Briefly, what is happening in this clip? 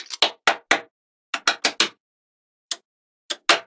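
Small neodymium magnet balls clicking sharply as blocks of them are set down and snapped into place against the structure, in quick clusters of clicks with silence between.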